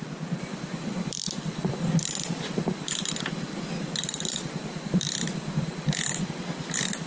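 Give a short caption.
Socket ratchet wrench working a nut on a motorcycle's clutch lever mount with repeated short strokes.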